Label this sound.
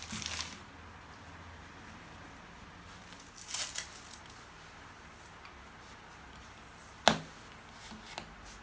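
plastic wrapper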